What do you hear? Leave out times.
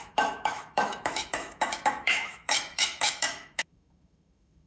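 Metal spoon knocking and scraping against a stainless steel mixing bowl to get the last of the cream out.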